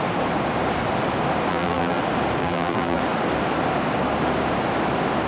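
Airliner cabin noise in flight: a steady, even rushing roar that does not change.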